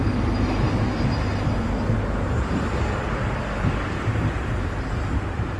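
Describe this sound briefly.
CFL Class 2000 electric multiple unit pulling away along the track: a steady rumble of wheels on rails and running gear, with faint high whining tones from its traction equipment.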